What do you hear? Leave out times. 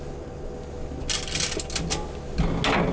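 Kitchen handling noises: light knocks and clicks as blocks of mochi are set on a wooden dish and on a foil-lined grill rack, and the metal fish-grill drawer of a gas range is handled.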